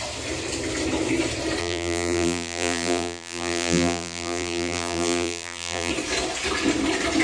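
Kitchen tap running steadily into a pot, water for rice and lentils, starting about a third of half a second in with a few brief dips.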